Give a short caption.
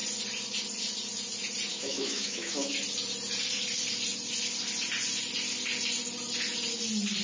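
Water from a wall tap running steadily onto a pug's back and splashing on the tiled floor during its bath.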